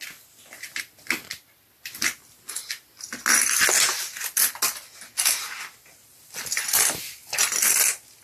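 A small red plastic spinning toy piece clattering and spinning on a hard floor as a small dog paws and noses at it. The sound comes as a series of short rattling bursts, loudest a little over three seconds in and again near the end.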